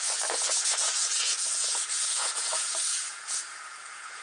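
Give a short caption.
A damp wipe rubbed back and forth over a gessoed paper journal page, spreading acrylic paint in quick scratchy strokes.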